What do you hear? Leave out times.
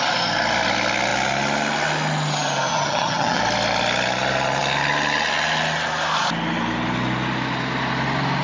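Heavy-vehicle engine sound, running with its pitch slowly rising and falling.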